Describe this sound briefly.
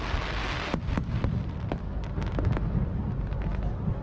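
Fireworks display: a rapid, irregular series of sharp bangs and pops over a low rumble.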